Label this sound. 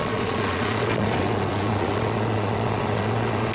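machine hum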